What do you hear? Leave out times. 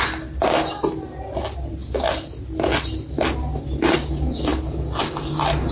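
Crunchy biting and chewing of raw vegetables and young jengkol: a string of quick crisp crunches.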